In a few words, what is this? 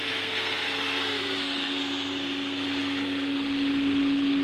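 blower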